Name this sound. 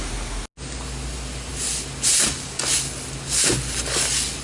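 slime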